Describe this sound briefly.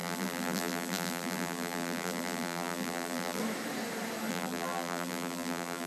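Steady hum of a rubber hose extrusion line running: the cooling trough's rows of small electric fans and the extruder drive, with a steady low drone.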